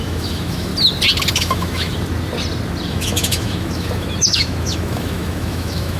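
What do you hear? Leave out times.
Birds giving short, sharp, high chirps, each dropping in pitch, scattered irregularly and often, over a steady low hum.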